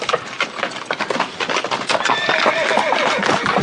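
Horses' hooves clip-clopping on a dirt street as several riders approach at a walk, with a short pitched cry in the middle.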